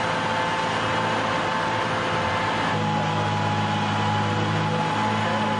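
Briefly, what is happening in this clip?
Loud, steady engine noise inside a hardened aircraft shelter.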